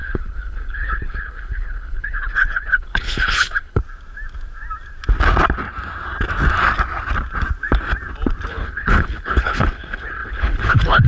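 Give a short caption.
Snow geese calling: a dense chorus of many overlapping high yelps that goes on throughout, with a few knocks and bumps from handling close to the microphone.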